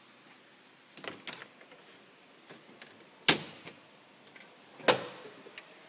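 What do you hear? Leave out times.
Plastic covers and lid of a twin-tub washing machine's spin-dryer tub being handled and shut: a few light plastic clatters.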